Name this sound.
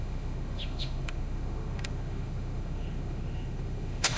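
air rifle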